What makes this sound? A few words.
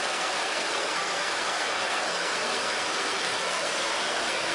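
combine harvester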